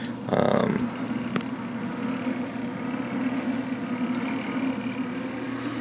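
Power inverter under heavy load giving off a steady low electrical hum with its cooling fan running, a fan that comes on once the load gets up to a certain point.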